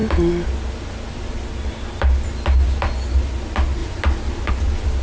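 A few hummed notes at the start, then about seven sharp taps on an iPad's glass screen, irregularly spaced over a few seconds, as letters are drawn on it.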